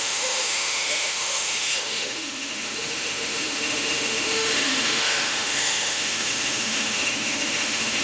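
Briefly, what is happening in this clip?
Bandsaw running steadily, its blade cutting through small blocks of pine.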